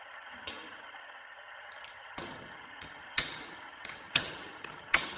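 Hard plastic equipment case being handled: a soft knock under a second in, then four sharp clacks about a second apart, each with a short ringing tail, over a steady hiss.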